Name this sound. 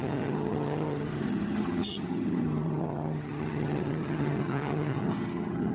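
car engine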